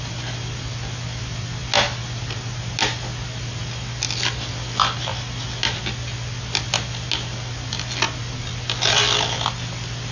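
Release liner being peeled off foam tape on a cardstock letter: scattered faint clicks and crinkles, with a short crinkly rustle about nine seconds in, over a low steady hum.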